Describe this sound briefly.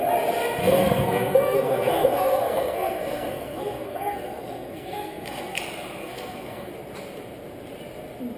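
Indistinct voices of players and spectators echoing in a large ice rink.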